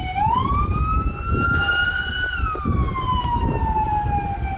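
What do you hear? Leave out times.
Fire apparatus siren: a few quick chirps.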